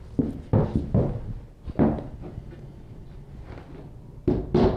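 Hammer driving nails into pressed-wood particleboard underlay to tack it to the subfloor. Four sharp strikes come in the first two seconds, then two more near the end.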